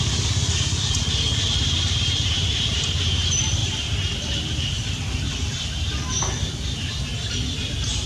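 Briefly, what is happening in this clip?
A motor vehicle passing by.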